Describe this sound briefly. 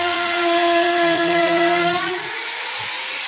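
Electric power tool motor running with a steady whine.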